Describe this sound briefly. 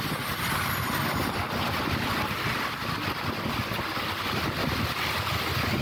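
City bus in motion, heard from inside: a steady noise of the running engine and tyres on a wet road.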